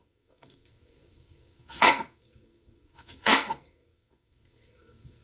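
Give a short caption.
A kitchen knife slicing thin rounds off a yellow squash and hitting the cutting board: five sharp chops, unevenly spaced.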